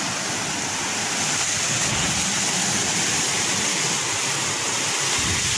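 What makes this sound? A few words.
wind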